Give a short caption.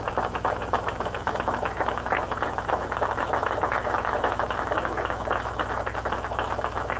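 Audience applauding.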